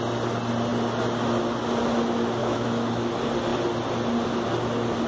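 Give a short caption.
Electric commuter trains running through a station, with a steady rumble of wheels and running gear throughout. A red-and-silver multiple unit's steady electric hum fades as it pulls away. Later an orange CPTM train moves off with a rising electric whine as it picks up speed.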